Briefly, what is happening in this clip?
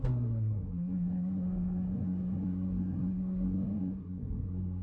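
Nissan pickup's engine and loud exhaust under acceleration, heard from inside the cab.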